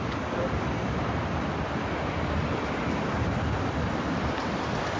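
Steady city street noise from cars driving by, with wind rushing over the microphone.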